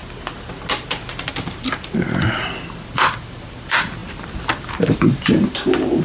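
Plastic multi-disc Blu-ray case being closed and handled: sharp plastic clicks, a smaller one about a second in, then two loud snaps about three and four seconds in, with soft handling rustle between.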